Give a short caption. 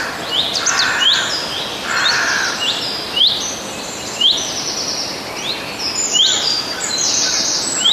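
Small birds chirping.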